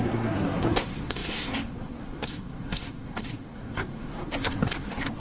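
MIG welder tack-welding sheet metal: short bursts of arc crackle, the longest from about a second in, followed by a scatter of brief clicks and crackles.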